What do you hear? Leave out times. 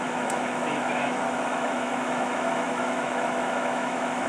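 Ikegai AX25N CNC lathe running steadily with a constant hum from the spinning spindle and chuck while the tool is fed in by joystick to cut the workpiece.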